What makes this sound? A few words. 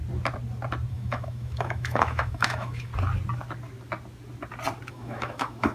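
cat toy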